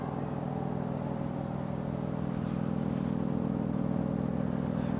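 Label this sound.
engine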